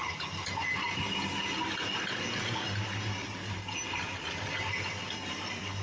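Battery-powered toy trains running on plastic track: a steady small-motor whir with scattered sharp clicks as the wheels cross track joints and the crossing.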